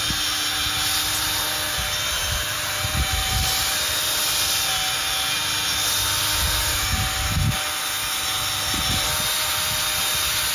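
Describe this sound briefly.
Cordless drill spinning a brush attachment over a soapy carpet floor mat, a steady motor whine with scrubbing and a few knocks.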